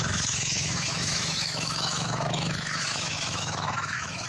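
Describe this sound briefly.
Birds chirping and calling over and over in the surrounding trees.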